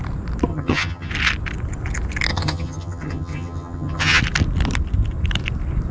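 A kitten crunching dry cat kibble, with quick irregular crunches, louder about two thirds of the way in, over a steady low rumble.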